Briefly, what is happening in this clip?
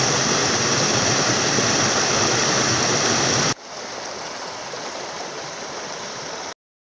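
Rushing water of a rocky forest stream churning over stones, a steady loud rush.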